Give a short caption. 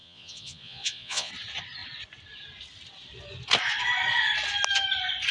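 A rooster crowing.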